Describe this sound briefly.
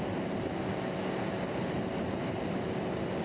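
Microlight trike's engine and propeller running steadily at cruise in flight, a constant drone with a steady hum, overlaid by wind rushing past the open cockpit.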